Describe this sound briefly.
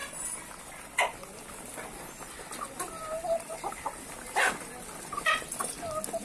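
A flock of Kadaknath chickens clucking softly as they peck and feed. About five sharp, very short sounds stand out.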